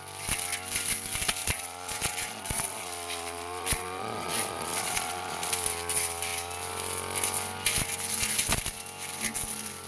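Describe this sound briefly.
Backpack brush cutter's small engine running under load while cutting grass and undergrowth.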